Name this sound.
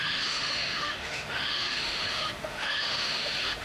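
birds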